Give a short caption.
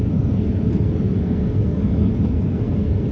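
Steady cabin noise of an airliner in flight: a constant low rumble with a faint steady hum above it, and a few faint clicks.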